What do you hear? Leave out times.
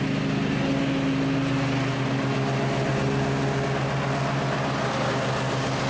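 Gravely zero-turn riding mower's engine running steadily at cutting speed with the deck engaged, mowing thick grass; the pitch rises and falls slightly as the mower turns and works.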